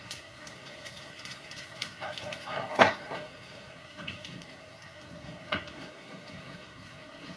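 Light clinks and knocks of a batter bowl, spoon and frying pan being handled at a stove. The loudest is a clatter about two and a half seconds in, with smaller knocks scattered through the rest.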